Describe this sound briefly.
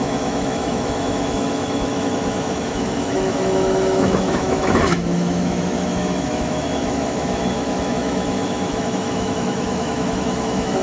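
NutriBullet centrifugal juicer motor spinning up and running steadily while ginger and turmeric root are pressed into it. Its pitch sags and recovers as the load changes, with four sharp knocks as hard pieces catch. It is running on its low speed, which should have been high.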